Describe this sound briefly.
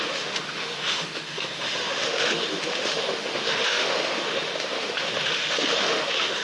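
African elephants drinking and splashing at a waterhole's muddy edge: irregular water splashes and splats over a steady outdoor background.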